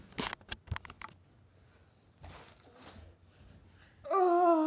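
Handling noise: a quick run of sharp clicks and knocks in the first second or so as the camera is picked up and moved. Near the end a loud, drawn-out vocal cry that falls in pitch.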